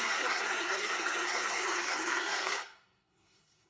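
Stihl cordless hedge trimmer running with its blades reciprocating: a steady electric motor whir with a constant hum. It runs for nearly three seconds and then stops abruptly.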